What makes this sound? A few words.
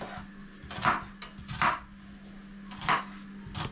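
knife chopping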